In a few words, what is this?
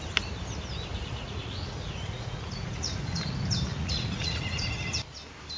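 birds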